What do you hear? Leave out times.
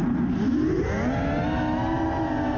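FPV quadcopter's brushless motors and propellers whining, heard close from the onboard camera with wind rush.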